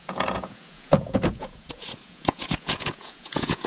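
A black plastic hand grinder used to crush boilies and pellets being handled: a string of short clicks and knocks as its toothed halves are knocked together, turned and opened.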